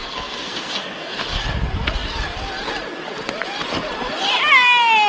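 Steady outdoor hiss with a brief low rumble of wind on the microphone about one and a half seconds in. Near the end, a person's drawn-out exclamation glides down in pitch.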